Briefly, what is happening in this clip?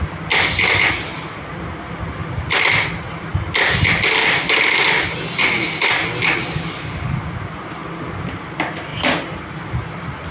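Suzuki Cultus starter motor run on the bench off a car battery.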